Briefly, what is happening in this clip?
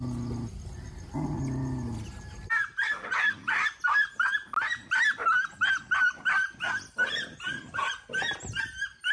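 Dog vocalising.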